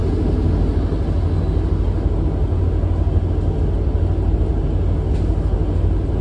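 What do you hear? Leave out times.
Steady low rumble of a passenger train running along the line, heard from inside the carriage: wheels on rails and the train's running noise.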